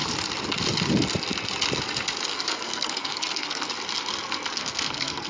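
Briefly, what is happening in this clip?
Battery-powered ride-on toy Jeep driving over asphalt: its hard plastic wheels make a steady rough rolling noise with many small clicks.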